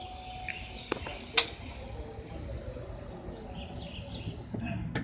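Power liftgate of a 2010 GMC Yukon Denali rising, its motor giving a steady whine that stops with a click about a second in, followed by a sharp knock. Birds chirp faintly in the background.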